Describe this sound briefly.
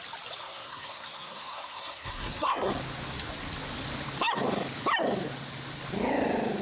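A dog barking.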